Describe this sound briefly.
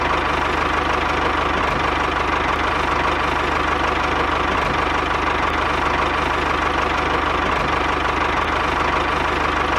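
A tractor-style engine running at a steady chug with an even low pulse.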